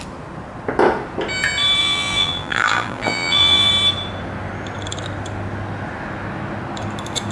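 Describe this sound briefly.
Hand work on a GY6 go-kart carburetor on a steel bench.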